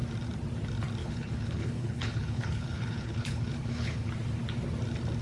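A steady low hum, with a few faint clicks of metal spoons against ice cream cartons.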